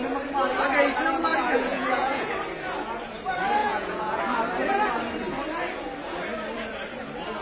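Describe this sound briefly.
Several people talking and shouting over one another, a loud and excited jumble of voices with no single speaker standing out.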